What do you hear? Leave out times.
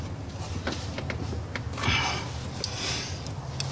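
Scattered light clicks and taps of hands working a rubber coolant hose and its fittings in an engine bay, with a couple of short breaths, over a low steady hum.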